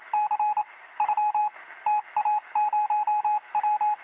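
Morse code: a single steady high tone keyed on and off in short and long beeps in irregular groups, over a background of radio hiss.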